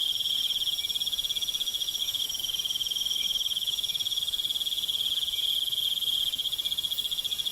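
Steady high-pitched insect chorus: a continuous fast trill, with a fainter, higher trill above it.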